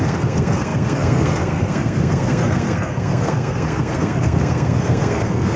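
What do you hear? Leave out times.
Daytime fireworks barrage: firecrackers going off in rapid succession, merging into a continuous loud rumble with crackling.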